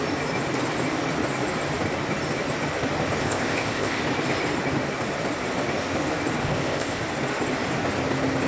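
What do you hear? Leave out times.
Steady, unbroken noise of heavy port machinery running.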